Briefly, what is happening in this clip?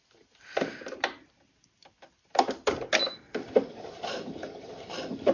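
Brother Innovis F420 computerized sewing machine stitching a curved seam through clear PVC: short runs of needle strokes broken by pauses and handling clicks.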